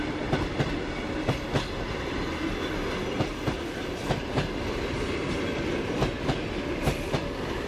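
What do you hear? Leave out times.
Passenger coaches of a long train rolling past close by, with a steady rumble and the wheels clicking over rail joints in regular quick pairs of knocks.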